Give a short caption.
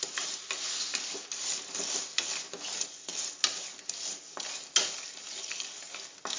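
Jaggery melting with a little water in a metal kadai: a steady sizzle.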